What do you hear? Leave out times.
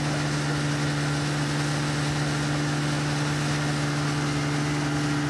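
Motorboat engine running steadily under way, a constant hum over a steady rushing noise, picked up by a camera microphone covered with a fur windscreen.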